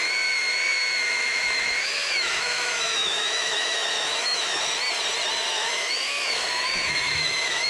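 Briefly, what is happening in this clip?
Milwaukee M18 Fuel 2727-20 battery chainsaw running under load while cutting through a tree trunk, its electric motor whine wavering in pitch as the chain bites.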